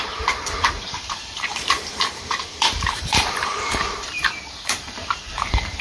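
A dog eating a snack off a tiled floor: irregular sharp clicks and crunches, with two louder clicks about two and a half and three and a half seconds in.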